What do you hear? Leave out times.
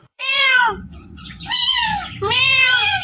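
Indian ringneck parakeet calling.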